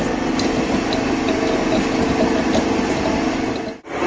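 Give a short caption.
Gear-cutting attachment on a metal lathe, its spinning cutter milling the teeth of a small metal bevel gear.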